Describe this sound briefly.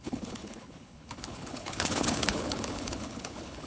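A flock of feral pigeons taking off together, wings clapping and flapping.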